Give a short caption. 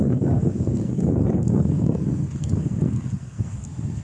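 Strong wind buffeting a phone's microphone.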